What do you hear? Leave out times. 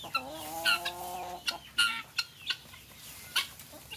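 Backyard chickens and guinea fowl calling: a run of short, sharp clucks and cries.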